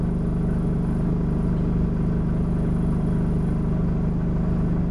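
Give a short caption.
Dennis Dart SLF bus diesel engine idling steadily while the bus stands still, heard from inside the saloon.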